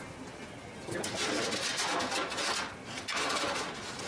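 Rustling and scraping as wire is pulled by hand through the holes in aluminium wing ribs, starting about a second in, with a sharp knock a little over three seconds in.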